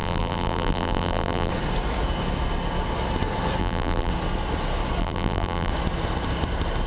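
Cessna 172SP's four-cylinder Lycoming engine at idle during the landing rollout, heard from inside the cockpit as a steady low rumble with a thin steady tone running through it.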